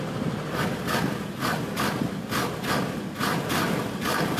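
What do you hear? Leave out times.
1990 Cadillac DeVille's V8 running on a cold start, heard at the exhaust.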